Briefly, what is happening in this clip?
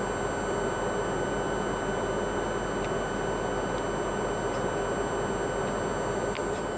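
Electrical test rig running: a steady whine with a constant high tone and several higher ones over a hiss.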